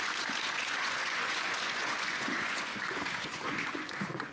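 Audience applauding, the clapping thinning toward the end, with a few footsteps of high heels on the stage in the second half.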